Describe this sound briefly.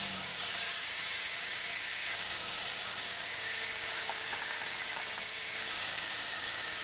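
Steady loud hiss with faint, slightly drifting whining tones from a Jeep Grand Cherokee WJ's running engine, heard from under the front end.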